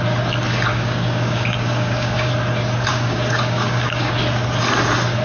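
Wet mouth sounds of eating whole small octopus in chilli sauce: sucking the tentacles in and chewing, with scattered small smacks and a longer slurp about four and a half seconds in. A steady low electrical hum lies underneath.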